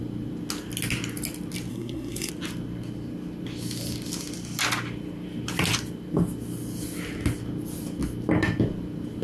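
Clear plastic protective film being peeled and pressed onto the back of an iPhone with a card: scattered short crinkles, rustles and clicks, with the sharpest about four and a half, five and a half and eight and a half seconds in, over a faint steady hum.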